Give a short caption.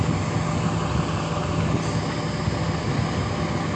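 A vehicle engine idling nearby: a steady, even hum with no change in speed.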